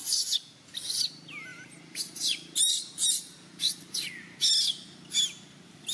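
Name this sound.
animal calls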